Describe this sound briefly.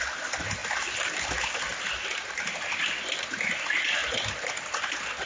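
Model passenger train rolling along the track: a faint, steady rattle with many irregular clicks from the cars' wheels on the rails.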